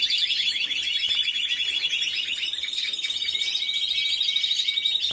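A Spanish timbrado canary singing a long, unbroken run of fast trills, about ten notes a second, over a steady high held note.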